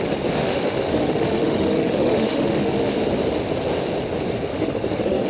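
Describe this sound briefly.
Honda CR500 two-stroke single-cylinder dirt bike engine running hard at speed, its pitch rising and falling as the rider works the throttle and gears, with a steady rush of wind noise over the helmet-mounted microphone.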